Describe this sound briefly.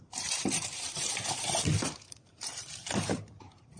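Hands handling the plastic monitor, sun visor and cable of a fish camera kit in its fabric case: irregular bursts of rustling, scraping and clicking, with a few quiet gaps.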